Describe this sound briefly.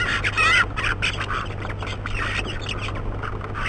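A feeding flock of bramblings calling and chattering nonstop at a seed feeder, with many overlapping harsh calls.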